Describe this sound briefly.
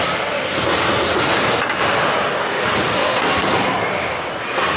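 Thirty-pound combat robots driving and ramming each other in an enclosed arena: a continuous clatter of scraping and repeated knocks and bangs against the floor and walls.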